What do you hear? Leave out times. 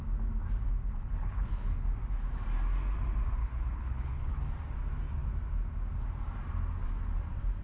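Car driving through city traffic: a steady deep road rumble.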